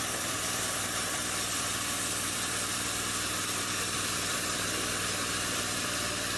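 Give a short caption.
Small gasoline engine on a homemade bandsaw mill running steadily, driving the band blade as the sawhead travels along a log.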